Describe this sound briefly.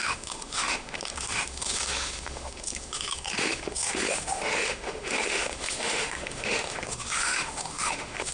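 Crunching and chewing of crisp orange potato chips close to the microphone.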